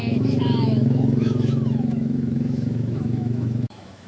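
An engine-like motor running with a steady low drone, with people's voices over it; it cuts off suddenly near the end.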